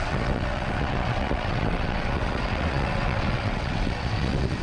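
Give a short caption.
Massey Ferguson 5S 145 tractor's 4.4-litre four-cylinder diesel engine running steadily.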